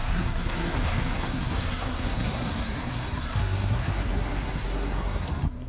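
Engine of a WWII-era military jeep idling with a steady low rumble, heard close up. It swells a little past the middle and stops suddenly near the end.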